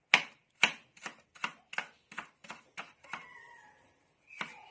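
Cleaver chopping ginger on a cutting board: a quick run of about nine strokes, roughly three a second, a short pause, then a few more strokes near the end.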